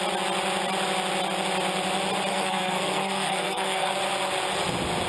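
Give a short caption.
DJI Phantom quadcopter's motors and propellers buzzing steadily in flight, heard from the camera mounted on the drone.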